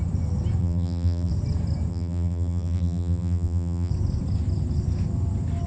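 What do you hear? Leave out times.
Insects calling in the grass: a steady high-pitched drone with groups of short, rapid chirps over it, above a constant low rumble.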